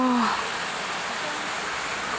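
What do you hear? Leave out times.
A mountain stream rushing, a steady even hiss of water.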